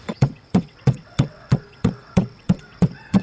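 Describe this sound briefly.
Stone pestle pounding chili, garlic and sugar in a stone mortar.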